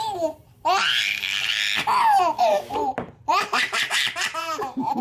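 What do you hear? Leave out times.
Baby laughing hard: high-pitched belly laughs in several long bursts with short breaks between them.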